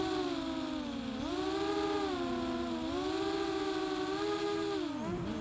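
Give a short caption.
Electric motors and propellers of an FPV model aircraft whining steadily, heard from the onboard camera.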